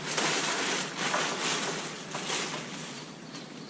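Blue plastic tarp rustling and crinkling in a series of short bursts as it is hauled up a small boat's mast on a halyard, hoisted as a makeshift test jib.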